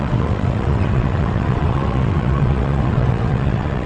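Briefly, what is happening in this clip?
Steady low rumble of city street traffic, with motorcycle engines running among it.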